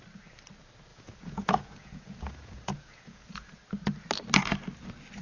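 Handheld camera handling noise and footsteps through low forest brush: scattered sharp clicks and rustles with short low thumps, busiest about halfway and again near the end.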